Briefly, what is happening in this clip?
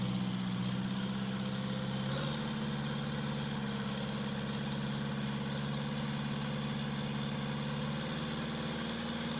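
Mitsubishi K4D four-cylinder diesel engine running on a test stand, idling steadily.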